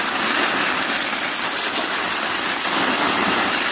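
Water from a hose spraying and splashing onto black plastic mulch and bare soil, a steady hiss.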